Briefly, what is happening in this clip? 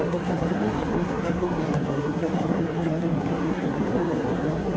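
ČKD Tatra KT8D5R.N2 articulated tram running, heard from inside the passenger compartment: a steady rumble of steel wheels on the rails.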